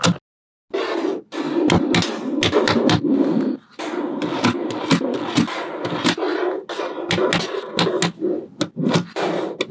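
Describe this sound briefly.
Small magnetic balls snapping together with sharp clicks, with the rubbing and scraping of balls rolling against each other and the work surface in between, as they are pressed into place by hand.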